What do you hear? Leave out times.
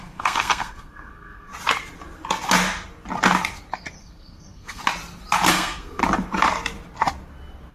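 Plastic audio cassette cases clacking and clicking against one another as they are picked up and sorted by hand, in an irregular run of sharp knocks, some in quick pairs and clusters.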